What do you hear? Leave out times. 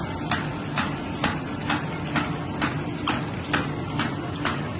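Fully automatic paper bag making machine running.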